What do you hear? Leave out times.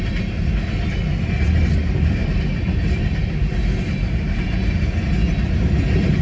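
Freight train of covered hopper cars rolling past at a grade crossing: a steady rumble and clatter of the wheels on the rails. Heard from inside a car with the heater running, which muffles it.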